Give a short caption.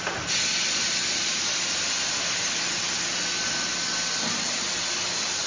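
Melamine lamination line machinery running.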